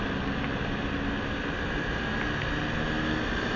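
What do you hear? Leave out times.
Honda motor scooter's engine running steadily at cruising speed, heard from the handlebars amid wind and road noise, with a faint whine that wavers slightly.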